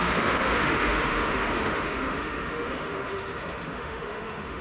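A broad rushing noise fades away over the first couple of seconds. Then an insect chirps twice: two short trains of rapid, high-pitched pulses, about two seconds in and again a second and a half later.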